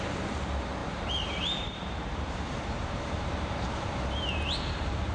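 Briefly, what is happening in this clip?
City street traffic noise: a steady low rumble of passing vehicles.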